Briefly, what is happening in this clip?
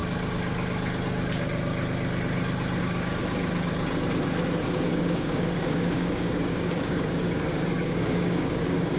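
An engine idling steadily, its pitch shifting slightly a couple of times.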